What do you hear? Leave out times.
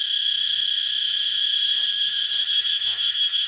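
Cicada singing: a continuous, steady, high-pitched buzz.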